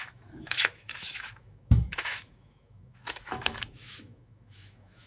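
Handling noises as crossbow parts are moved about by hand: a string of short scraping and rustling sounds, with one dull thump about one and a half seconds in, the loudest sound.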